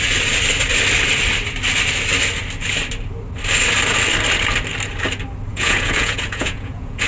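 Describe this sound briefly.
Aluminium foil crinkling and crackling as it is pressed and crimped over the rim of a round cake pan, with a steady low hum underneath. The pan is being covered before steaming so that condensed water does not drip onto the cake.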